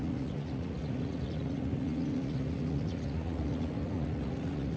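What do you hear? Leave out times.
Low, steady drone of ship engines across the harbour.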